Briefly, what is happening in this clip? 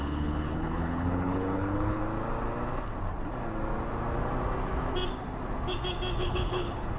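Benelli 600i's inline-four engine pulling under throttle from the rider's seat.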